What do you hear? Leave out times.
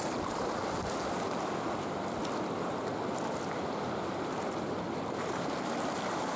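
Small sea waves washing against a flat rocky shore: a steady rush of surf.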